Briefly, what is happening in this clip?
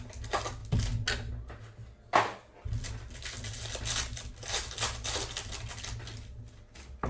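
Trading-card box and pack being torn open and handled: scattered tearing and crinkling of packaging.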